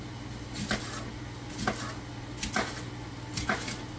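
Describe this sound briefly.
Kitchen knife cutting through a green bell pepper onto a cutting board.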